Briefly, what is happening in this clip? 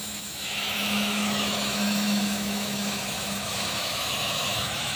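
Gas welding torch flame hissing steadily as it heats a steel shaft and melts in a brass filler rod, growing louder in several stretches.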